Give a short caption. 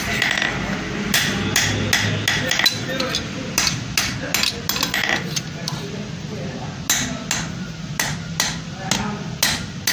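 Blacksmith's hand hammer striking an iron hoe head held in tongs on an anvil while forging it.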